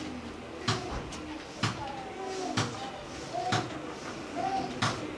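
Sharp knocks repeated about once a second, six in all, like steady pounding or chopping.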